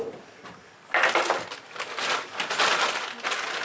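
A sharp click, then crinkling and rustling of plastic packaging as small RC-car parts are handled.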